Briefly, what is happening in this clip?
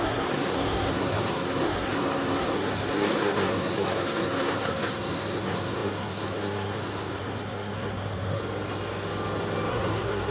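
Engine-driven Wood-Mizer portable band sawmill running steadily with a constant low hum, its band blade sawing through a log and throwing sawdust.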